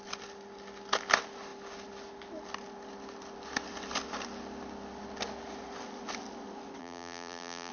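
Plastic cling wrap crinkling as it is pulled and peeled off the hair, in a string of sharp crackles, the loudest two about a second in, over a steady low hum.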